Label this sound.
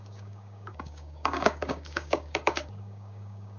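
clicking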